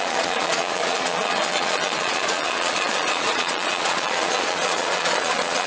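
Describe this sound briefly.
Lionel O27-gauge model trains running on three-rail track, a steady whir of their motors and wheels on the rails.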